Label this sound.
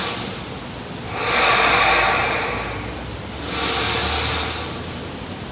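breathing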